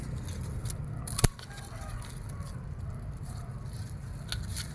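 Pruning shears clicking as they cut through an orchid stem. One sharp snip comes about one and a half seconds in, and lighter clicks follow near the end, over a steady low rumble.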